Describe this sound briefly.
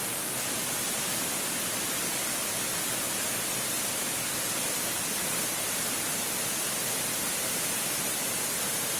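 Waterfall plunging over rock into a pool: a steady, unbroken rush of water.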